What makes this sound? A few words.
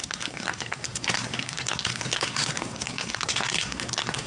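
crackling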